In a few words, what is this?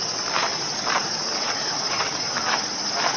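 footsteps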